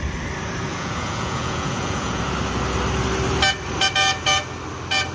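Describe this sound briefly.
Diesel engine of a loaded Foton Auman dump truck pulling uphill, growing louder as it comes closer.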